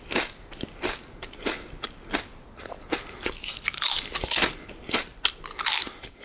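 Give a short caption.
Potato chips being bitten and chewed close to the microphone.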